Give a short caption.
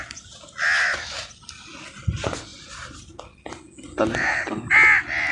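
Crows cawing over and over, in short runs of two or three caws spread through the whole stretch. There are a few faint clicks in between.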